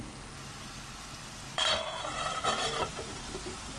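Diced onion sizzling in oil in a frying pan. About two seconds in, a metal lid clanks onto the stainless steel soup pot and rings briefly.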